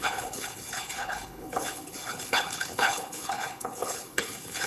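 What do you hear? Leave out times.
Wooden spatula stirring and scraping dry-roasting sesame seeds, cumin and peppercorns around a nonstick pan.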